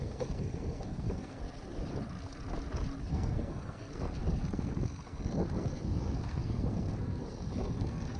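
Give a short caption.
Wind buffeting the microphone of a camera riding along on a mountain bike in motion, a dense steady rumble.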